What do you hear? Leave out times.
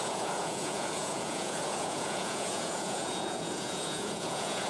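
Helicopter gas turbine engine in a van on a test run, with a loud high-pitched whine over a steady rushing noise.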